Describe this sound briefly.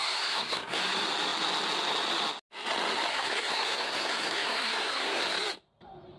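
Cordless 24-volt mini chainsaw cutting through a log: its electric motor and chain run steadily under load.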